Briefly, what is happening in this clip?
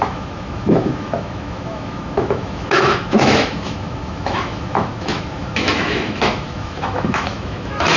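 Plastic vegetable chopper's lid being pushed down onto the dicing grid, forcing potato through the blades.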